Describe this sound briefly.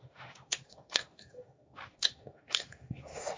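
Close-miked chewing of rice, egg curry and fried hilsa fish: wet, irregular mouth clicks and smacks with a few brief crunchy bites.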